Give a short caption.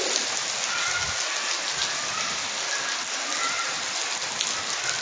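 Heavy rain pouring steadily onto a wet concrete courtyard, a constant even hiss of drops splashing on the paving and standing water.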